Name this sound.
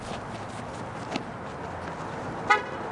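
car horn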